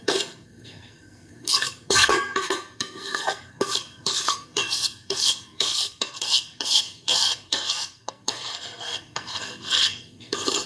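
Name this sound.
spoon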